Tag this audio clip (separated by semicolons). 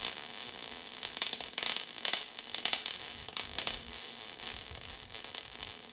sparks; noise; crackling